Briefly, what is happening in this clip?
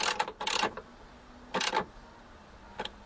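Hand socket ratchet clicking in quick runs of back-and-forth strokes as bolts are tightened.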